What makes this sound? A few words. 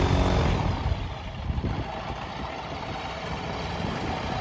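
aircraft engine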